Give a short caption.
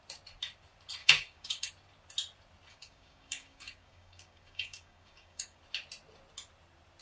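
Hand screwdriver driving small screws into a carburettor's metal body.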